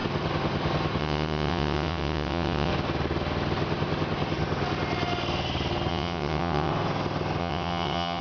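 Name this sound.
weed harvester engine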